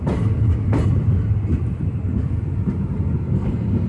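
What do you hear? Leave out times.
Passenger train coaches rolling along the track, heard from the side of a moving coach: a steady low rumble of wheels on rail with irregular sharp clacks as the wheels cross rail joints.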